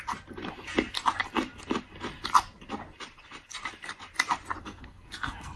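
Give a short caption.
A man chewing and smacking noisily close to the microphone while eating sauce-dipped quail eggs, small chili peppers and lamb tail fat. A steady run of short wet mouth clicks and smacks.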